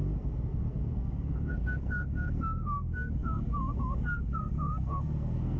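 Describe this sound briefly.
Motorcycle engine running low and steady in slow traffic.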